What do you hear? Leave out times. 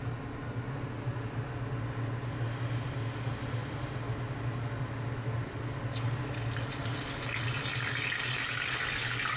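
Battered fukinotou (butterbur buds) deep-frying in oil at 170 °C.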